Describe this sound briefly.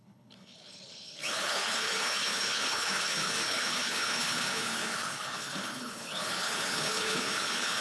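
Electric hand drill boring a hole through a 1971 Mustang's steel trunk lid.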